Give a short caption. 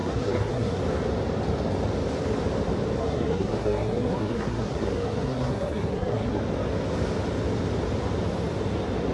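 Steady engine drone from military river boats under way, mixed with the wash of water.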